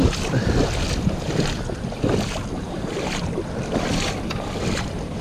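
Wading footsteps splashing through shallow creek water, a splash about every half second to a second, under steady wind noise on the microphone.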